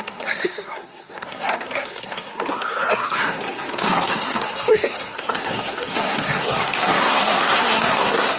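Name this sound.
child voice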